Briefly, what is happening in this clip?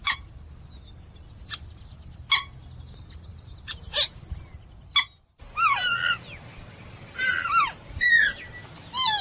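Purple swamphen calls played from a recording: a few short, sharp calls.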